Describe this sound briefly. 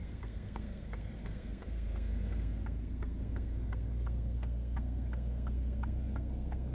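Steady low rumble of a Mercedes-Benz truck's engine heard in the cab.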